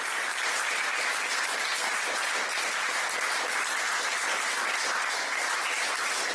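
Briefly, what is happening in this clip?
Audience applauding: sustained, even clapping from many hands at a steady level.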